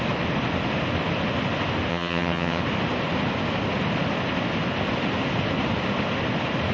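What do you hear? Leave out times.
Fast river rapids rushing steadily.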